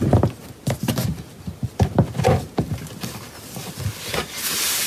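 CPVC pipe manifold being handled and set into a wooden collector frame: irregular knocks, taps and rustles, with a sharp knock about two and a half seconds in and a brief scraping hiss near the end.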